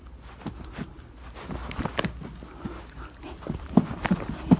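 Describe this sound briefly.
Dachshund puppy chewing and tugging a plush rope toy on carpet.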